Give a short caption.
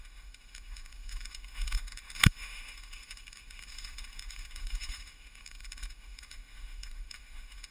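Mountain bike rolling over a rough, stony dirt road: tyres crunching on gravel, with the bike and its camera mount rattling and clicking over a low rumble.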